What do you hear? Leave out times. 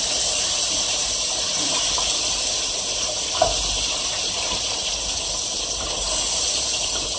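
Breaded white fish frying in shallow oil in a skillet.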